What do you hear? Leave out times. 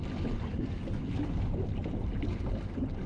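Wind buffeting the microphone, with small choppy waves lapping and slapping against the hull of a small fishing boat.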